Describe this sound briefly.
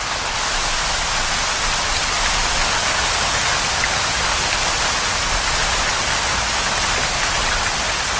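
Thin waterfall spilling down a rock face and splashing into a shallow pool.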